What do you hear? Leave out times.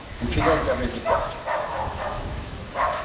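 A voice speaking in three short, indistinct bursts with pauses between them.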